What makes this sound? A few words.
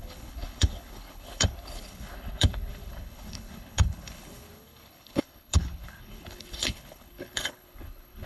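knocking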